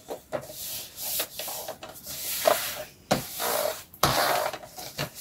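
Paper card stock rustling and sliding as it is handled and pressed flat against a scoring board by hand, with a few light knocks.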